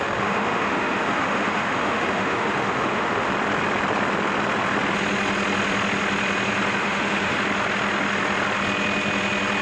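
Helicopter in flight: steady engine and rotor noise with a faint steady whine running through it.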